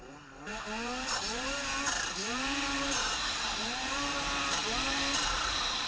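Snowmobile engine revving up and easing off again and again, about six throttle surges in a row, under a steady hiss of snow spray and wind that grows louder about half a second in.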